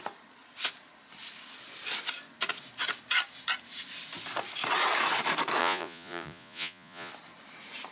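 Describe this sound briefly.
Hand work filling the gaps between wall stones with mortar from a plastic bucket.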